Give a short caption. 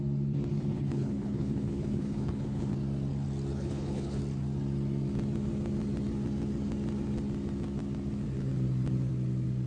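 Single-engine light aircraft's piston engine and propeller droning steadily in flight, heard from inside the cabin. The hum's pitch steps slightly up or down a few times.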